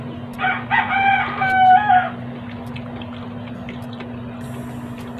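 A rooster crowing once, a pitched call of several stepped parts that starts about half a second in and lasts under two seconds, over a steady low hum.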